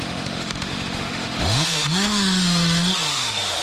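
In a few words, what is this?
chainsaw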